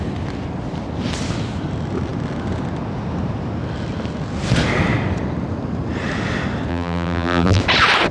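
Surf breaking on the shore and wind on the microphone, a steady rushing that swells several times. A sharp crack comes a little past halfway, and a louder rush near the end.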